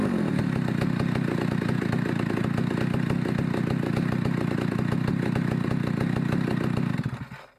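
Stihl 050 AV two-stroke chainsaw idling steadily with the chain not cutting, then stopping abruptly near the end.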